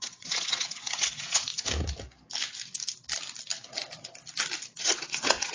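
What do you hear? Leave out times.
The wrapper of a 2023 Panini Select UFC trading card pack being torn open and crinkled by hand: a run of irregular tearing and crinkling noises.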